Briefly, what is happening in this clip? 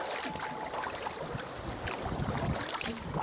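Sea kayak being paddled through calm water: paddle blades dipping and dripping, with small scattered splashes and water lapping against the hull.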